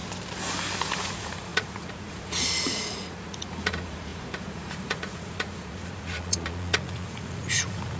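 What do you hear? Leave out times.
Light scattered clicks and taps of food being prepared by hand for a hot sandwich maker.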